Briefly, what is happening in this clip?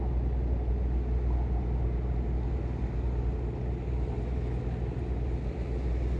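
Steady low engine hum with an even wash of outdoor background noise.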